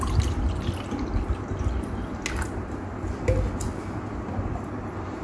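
Bottled green tea poured over ice into a stainless steel mug, splashing and then dripping. A few sharp clicks come a little past halfway through.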